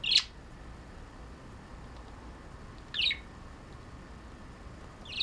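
Pet budgerigar giving three short calls, two to three seconds apart.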